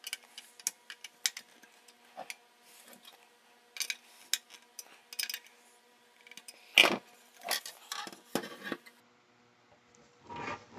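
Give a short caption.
Hands working on small tool parts: scattered sharp clicks and taps with short stretches of rubbing or scraping, over a faint steady hum.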